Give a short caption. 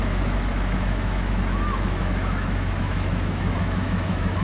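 Road traffic running past.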